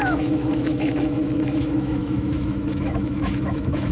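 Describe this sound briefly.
Boston Terrier puppies whimpering with a few short, high squeaks over a steady low hum.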